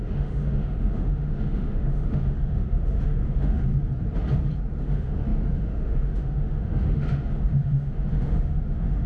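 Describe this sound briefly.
TTC Line 2 subway train (T1 car) running at speed, heard from inside the car: a steady low rumble of wheels on rail, with a few sharp clacks as the wheels pass rail joints.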